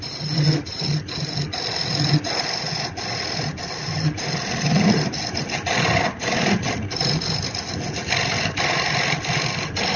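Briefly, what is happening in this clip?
Wood lathe running with a steady motor hum while a tool scrapes against the spinning wood, the scraping rising and falling in loudness.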